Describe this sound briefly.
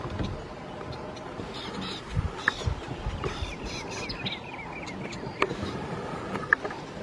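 Birds calling in the bush, with runs of rapid, high repeated chirps and a few falling whistled notes, over a low background hiss. A few sharp clicks stand out as the loudest moments.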